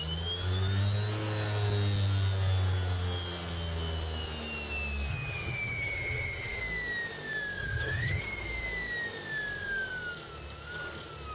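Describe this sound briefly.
SepEx DC starter-generator motor spinning up from rest with no load.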